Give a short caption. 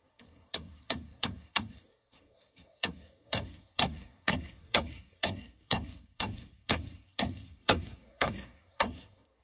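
Hammer driving nails into the wooden frame of a window being fixed into a timber stud wall.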